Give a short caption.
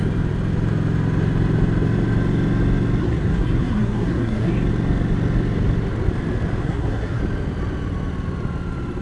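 Cruiser motorcycle's engine running as it rides along, with wind rush.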